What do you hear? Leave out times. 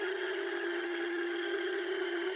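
Beta85X FPV whoop drone's brushless motors and ducted propellers whining as it flies, the pitch rising and falling with throttle.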